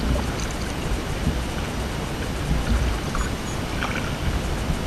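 Wind noise on the microphone over lapping lake water, with a few faint splashes from a kayak paddle stroking.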